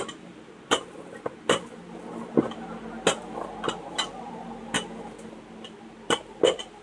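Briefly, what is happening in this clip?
Rubber ink brayer rolling back and forth over an inked lino block.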